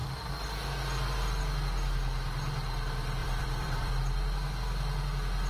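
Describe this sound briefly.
VAZ 2109's four-cylinder petrol engine idling steadily with the hood open, running a little unevenly.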